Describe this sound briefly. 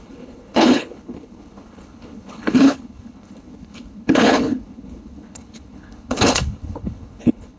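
Snow shovel blade scraping over wet pavement, pushing heavy slushy snow.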